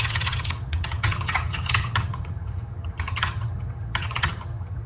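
Computer keyboard typing in short bursts of keystrokes with brief pauses between them, as a terminal command is typed.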